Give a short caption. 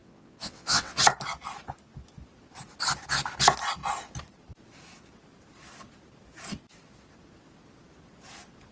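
Chef's knife slicing an eggplant into rounds on an end-grain wooden cutting board: quick runs of crisp cuts, each ending in a knock on the board.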